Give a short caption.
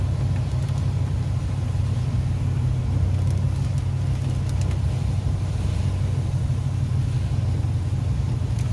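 Maruti Suzuki Gypsy King's engine and road noise heard inside the cabin while driving in rain.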